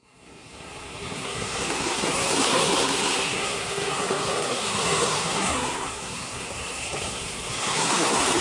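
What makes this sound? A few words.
ocean waves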